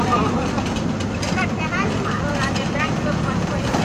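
Steady engine and road noise of a bus on the move, heard from inside its passenger cabin, with faint chatter from passengers.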